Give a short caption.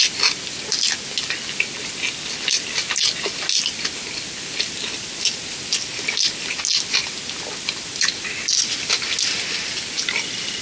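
A person chewing and swallowing food fast, close to the microphone: a scatter of faint, irregular mouth clicks and smacks.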